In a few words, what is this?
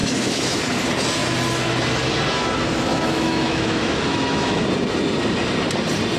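steam train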